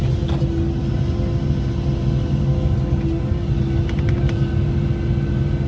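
Cat 312EL hydraulic excavator's diesel engine and hydraulics running steadily under digging load, a low drone with a steady whine over it, with a few light clicks about four seconds in as the ditching bucket works through the trench bottom.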